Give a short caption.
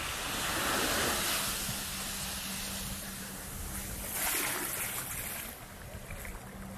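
Sea surf washing onto a beach, swelling and fading several times, over a low wind rumble on the microphone.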